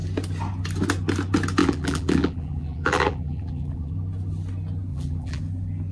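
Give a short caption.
Yellow screw lid being twisted off a plastic jar and the jar handled.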